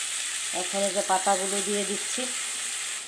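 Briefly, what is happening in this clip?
Chopped bottle gourd leaves and spiced dried fish sizzling in a metal wok while a steel spatula stirs and scrapes through them.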